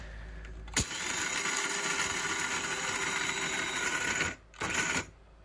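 Electric blade coffee grinder grinding whole coffee beans: a click about half a second in, then the motor runs steadily for about three and a half seconds, stops, and runs again in one short pulse.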